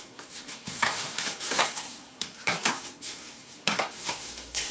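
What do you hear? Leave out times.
Cardboard box being cut and pulled open with a knife: a run of scrapes, rips and knocks, with three longer, louder rasping tears spread through it.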